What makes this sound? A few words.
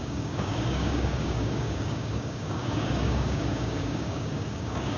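rowing machine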